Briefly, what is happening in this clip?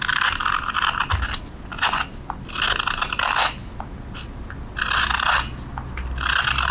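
Hook knife (spoon knife) scooping shavings out of the bowl of a wooden spoon.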